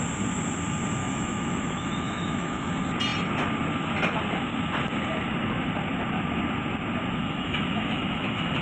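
Steady mechanical rumble with a thin, steady high whine over it.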